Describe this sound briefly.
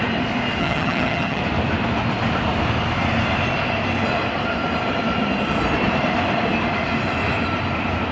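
Freight cars of a BNSF intermodal train, double-stack container well cars and trailer flatcars, rolling past at steady speed: a continuous rolling rumble with several steady high tones over it.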